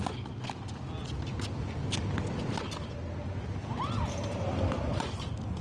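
Tennis balls struck by a racket during a feeding drill: three sharp hits about two and a half seconds apart, with fainter knocks of the ball between them.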